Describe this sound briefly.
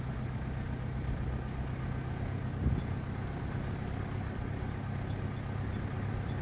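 Pickup truck's engine running at a low, steady speed as it drives slowly over a dirt road.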